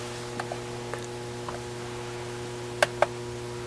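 Steady low electrical hum with a few faint ticks. About three seconds in come two sharper clicks in quick succession, from a laptop's touchpad button.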